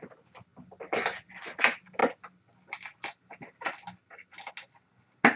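Cardboard trading-card hobby box (2020-21 Upper Deck SP Game Used) being torn open by hand: a run of irregular crackling rips and rustles, with a sharp crack about five seconds in.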